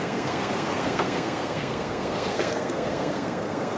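Ocean surf breaking and washing up over a sandy beach in a steady, even rush.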